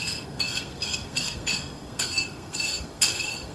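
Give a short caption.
Wire whisk tapping and scraping a small plate.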